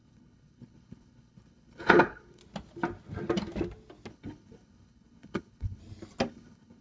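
Hands handling a printer's power cable: a rustling clatter about one and a half seconds in, then scattered small knocks and clicks.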